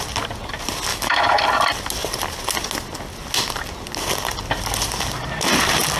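Footsteps crunching through dry leaf litter and twigs on a woodland trail, uneven, with scattered sharp cracks and two longer, louder bursts of crackling about a second in and near the end.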